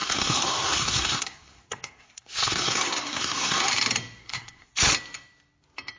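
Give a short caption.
Ingersoll Rand impact wrench hammering lug nuts onto the wheel studs to hold a brake rotor against the hub.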